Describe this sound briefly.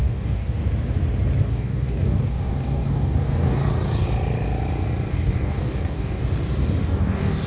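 Road traffic crossing the bridge: a steady low rumble throughout.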